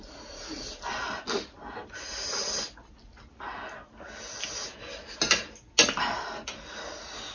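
Noodles being slurped, with heavy breathing and sniffing, as when eating very spicy fire noodles. About two-thirds of the way in come a couple of sharp clicks, like a fork against a plate.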